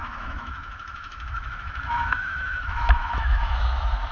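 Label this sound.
wind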